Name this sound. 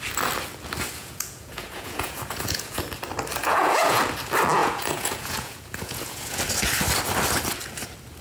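plastic packaging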